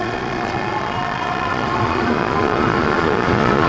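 Automatic brushed car wash equipment running: a steady mechanical hum of motors and pumps over a wash of spraying water, slowly growing louder, with a faint rising whine over the last couple of seconds.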